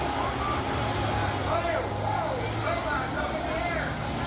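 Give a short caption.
Large combine harvesters' engines running and revving during a demolition derby, with a crowd shouting and cheering over them.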